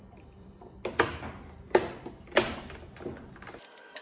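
Plastic trim molding on a Kenmore washer's control console being pressed on, its clips snapping into place with a few sharp clicks between about one and three seconds in.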